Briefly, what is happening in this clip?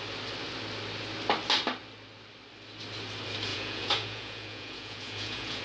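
A kitchen knife cutting a red onion on a steel plate, the blade striking the metal in a few sharp clicks, over a steady hiss and low hum.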